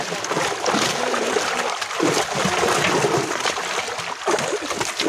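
Large carp thrashing in a gathered seine net in shallow pond water, giving irregular splashes and sloshing.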